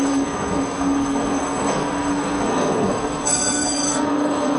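Volk's Electric Railway car running along the track: a steady electric-motor hum over continuous wheel-on-rail running noise. A brief high-pitched squeal comes about three and a half seconds in.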